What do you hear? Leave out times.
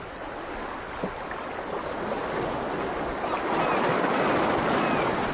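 Ocean surf washing onto a beach.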